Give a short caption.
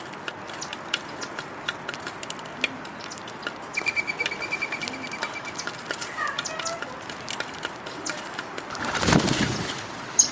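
Eurasian collared doves pecking seed off a hard ledge, a steady scatter of quick sharp taps.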